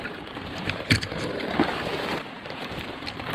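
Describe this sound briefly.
Brush and twigs scraping and snapping against a person pushing through a dense thicket on foot, with irregular sharp cracks of breaking branches throughout.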